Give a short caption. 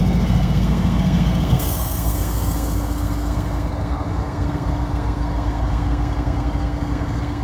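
Florida East Coast Railway GE ES44C4 diesel locomotives, run with an LNG fuel tender, passing slowly with their engines running steadily.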